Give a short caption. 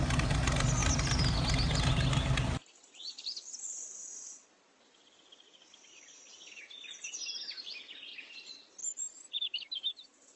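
Birds chirping throughout.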